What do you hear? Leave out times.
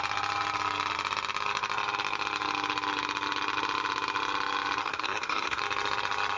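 Johnson 70 hp two-stroke outboard running steadily on a garden-hose flush attachment, out of the water.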